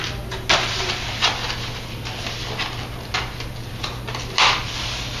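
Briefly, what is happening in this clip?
Protective paper and foam packing being pulled off a new mountain bike's fork: irregular rustling and crinkling, with a few sharp, louder snaps.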